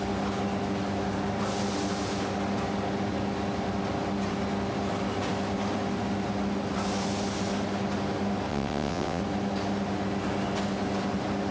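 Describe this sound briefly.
Automated plant machinery running steadily, a loud hum made of several steady tones.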